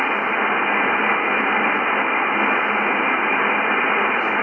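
Yaesu FTdx10 shortwave transceiver on the 20 m band in upper sideband, giving a steady hiss of band noise through its narrow 3 kHz receive filter, with no signal heard.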